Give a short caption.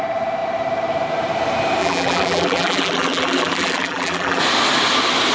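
A train passing through a station platform.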